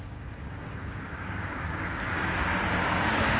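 Road traffic going by, a steady rush of tyres and engines with a low engine drone. It grows louder through the second half as vehicles come closer.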